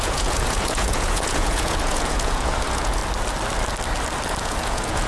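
Wind rumbling on a moving microphone with an even rain hiss and scattered ticks of raindrops striking it.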